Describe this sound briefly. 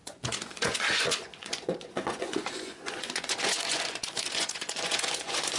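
Metallic anti-static shielding bag crinkling and rustling as it is handled and pulled open around a motherboard, in dense irregular crackles with a couple of brief lulls.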